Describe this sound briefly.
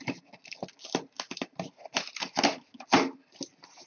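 Cardboard shipping box being opened by hand: packing tape tearing and the flaps scraping and crinkling in a run of irregular crackles and sharp snaps.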